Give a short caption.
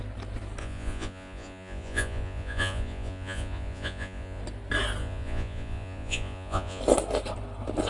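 Close-miked eating: chewing of fried tofu in sauce, with a metal spoon clicking and scraping against a stone mortar bowl every so often.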